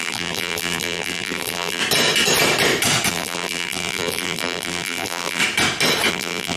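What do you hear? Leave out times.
Found-object percussion played by a small group: sticks tapping quickly on plastic tubes.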